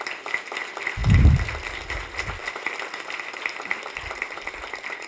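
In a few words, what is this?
applause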